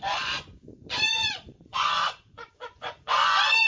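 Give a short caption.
Domestic geese honking: about five loud calls in quick succession, the last the longest and loudest.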